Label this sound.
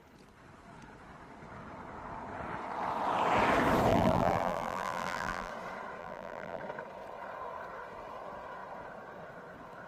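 vehicle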